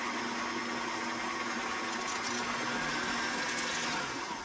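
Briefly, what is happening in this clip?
Electric stand mixer running with its flat beater in a stainless steel bowl of cheesecake batter, a steady motor hum.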